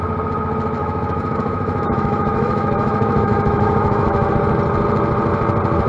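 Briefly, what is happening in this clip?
John Deere utility tractor's diesel engine running steadily while cutting tall grass.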